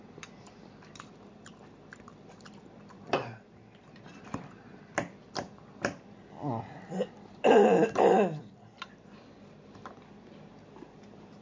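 Close-up eating sounds: a fork clicking against the bowl and chewing salad. About eight seconds in comes a loud throat-clearing lasting about a second, with a smaller one just before it.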